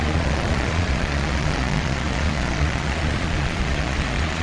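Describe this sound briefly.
Heavy rain falling on a wet city street and pavement, a steady, even hiss.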